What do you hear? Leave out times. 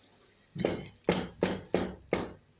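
Wooden spatula stirring thick tomato sauce in a metal pot, its strokes scraping and knocking against the pot.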